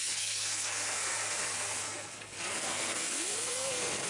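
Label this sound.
firework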